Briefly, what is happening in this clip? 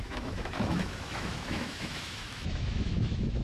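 Wind buffeting the microphone in a steady low rumble aboard a foiling A-Class catamaran sailing at high speed.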